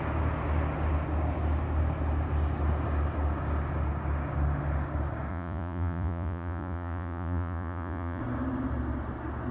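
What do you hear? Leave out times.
Embraer E195-E2 jet landing, its Pratt & Whitney PW1900G geared turbofans giving a steady engine noise with a low hum as it touches down and rolls out on the runway.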